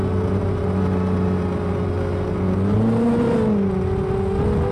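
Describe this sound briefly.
FPV250 quadcopter's electric motors spinning 6x3-inch carbon propellers: a loud, steady whine heard from the onboard camera.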